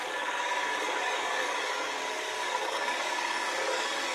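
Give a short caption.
Forstner bit in a wood lathe's tailstock boring into a spinning wood blank: a steady scraping cutting noise over the running lathe, as the bit is fed in toward breaking through the blank.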